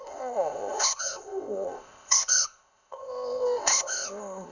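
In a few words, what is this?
dog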